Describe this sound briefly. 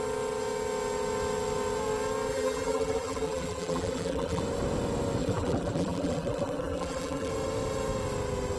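Emax Nighthawk 250 quadcopter's brushless motors and propellers whining steadily, the pitch wavering slightly with throttle, heard from the quad's own onboard camera.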